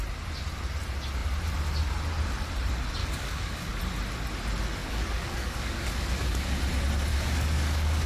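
Low rumble of a passing road vehicle, swelling to its loudest near the end and then easing slightly.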